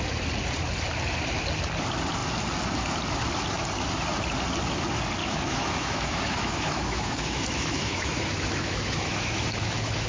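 Shallow stream running over stones, a steady gentle rush of water.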